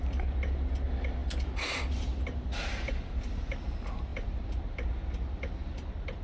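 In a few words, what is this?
ticking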